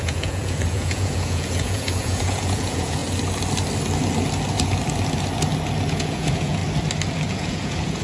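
Kato N-scale Southern Pacific C44-9W locomotive and its freight cars running past on the track: a low steady motor hum with light clicking of wheels on the rails.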